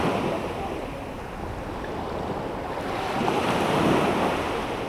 Trégastel, Bretagne.France. - Evening waves on the beach [grève blanche]
Tregastel, Grève blanche.Il fait déjà nuit.vagues sur la plages.Quelques voix.
Tregastel Grève blanche Beach.Night.Somes voices.
5 August 2011